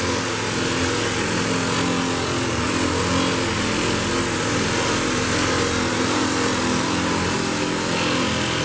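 Hose-fed air sander running steadily against a car's steel door, sanding down the patched paint and filler.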